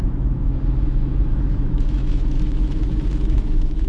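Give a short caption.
Steady low rumble of a car driving on a rain-soaked road, heard from inside the cabin: engine and tyre noise with the hiss of tyres on wet tarmac.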